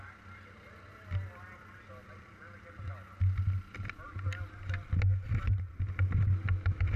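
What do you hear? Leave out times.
Handling noise on the camera's own microphone.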